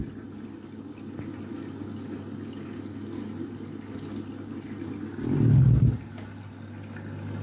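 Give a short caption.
Candy front-loading washing machine on a delicates rinse fill: a steady motor hum from the slowly turning drum of towels, with water pouring and sloshing.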